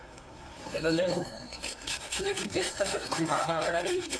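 Quick repeated scraping and rubbing strokes, with voices talking over them.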